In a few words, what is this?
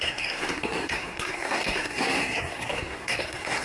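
footsteps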